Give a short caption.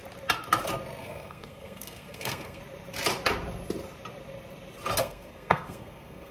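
Irregular knocks and clatter from kitchen work: a pan and bell peppers being handled and set down on the counter, some knocks in quick clusters, over a faint steady hum.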